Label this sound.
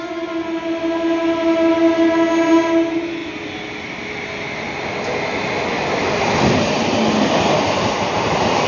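train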